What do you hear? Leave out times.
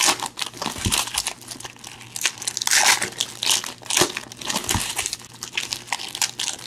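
Plastic foil wrapper of a basketball trading-card pack being torn open and crinkled by hand, in many irregular sharp crackles.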